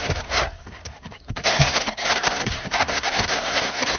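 Wooden screed board dragged across damp cement floor screed mortar, a gritty scraping. It scrapes once briefly, stops for about a second, then scrapes again in one longer stroke.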